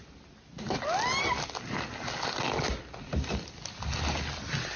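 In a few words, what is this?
cat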